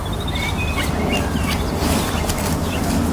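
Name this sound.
blackbird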